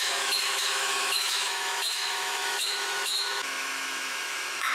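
A machine running steadily with a regular pulse a little more than once a second, dropping away about three and a half seconds in; a short hissing burst near the end.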